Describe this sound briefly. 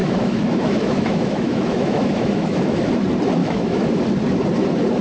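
Steady rumble and hum of a Stern & Hafferl Atterseebahn metre-gauge electric train, heard from on board.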